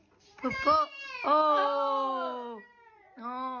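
A person's voice: a short rising cry, then a long drawn-out call that slowly falls in pitch, and a brief exclamation near the end.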